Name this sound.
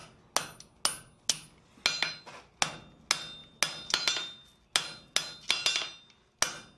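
hammer on anvil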